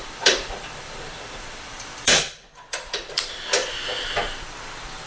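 Short knocks and taps from hands working a paper template against the underside of a car's steel trunk lid, with one much louder sharp crack a little over two seconds in.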